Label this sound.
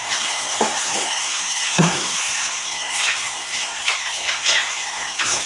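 water tap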